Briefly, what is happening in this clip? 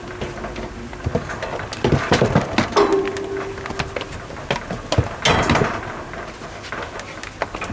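A kitten batting and chasing a small tennis ball inside a wire pet pen.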